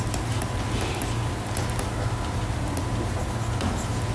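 Stylus tapping and scratching on a tablet while handwriting: faint, irregular small clicks over a steady low hum.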